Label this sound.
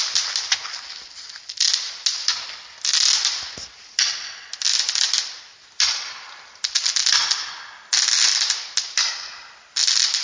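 roman candle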